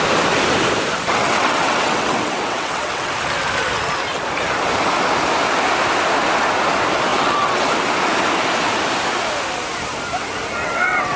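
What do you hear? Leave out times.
Small waves breaking on a sandy beach.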